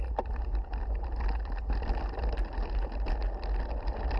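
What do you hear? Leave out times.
Mountain bike riding fast over a loose gravel road: steady wind rumble on a bike-mounted camera's microphone over the crunch and rattle of tyres on stones, with many small clicks and knocks.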